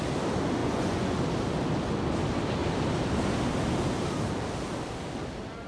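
Heavy ocean surf crashing and washing over rocks, a steady rush of breaking waves that fades out just before the end.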